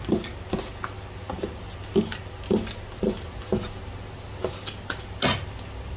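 Tarot cards being picked up off a table and stacked: a string of light taps and soft card-on-card clicks, with one sharper tap near the end.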